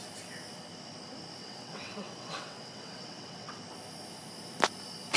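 A faint steady high-pitched background hum, then a sharp click about four and a half seconds in, and half a second later a canister vacuum cleaner switching on, its motor spinning up with a rising whine into a loud steady rush of suction.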